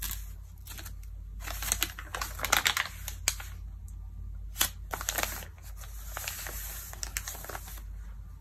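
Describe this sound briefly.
Magazine pages rustled and crinkled under the hands, with one page turned over, in bursts of crisp paper noise separated by short pauses.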